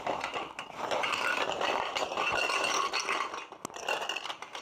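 A soft carry bag being opened and a metal background stand's poles pulled out of it, scraping and rattling, with the poles clinking together. One sharp click comes about four seconds in.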